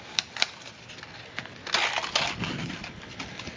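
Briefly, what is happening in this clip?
Clicks and clinks of small metal hinge hardware being handled against wooden boards.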